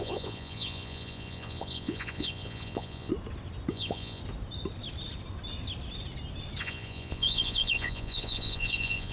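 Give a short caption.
Birds chirping and twittering, many short high calls.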